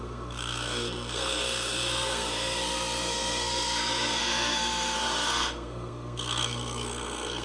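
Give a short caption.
Bench grinder running with a steady motor hum.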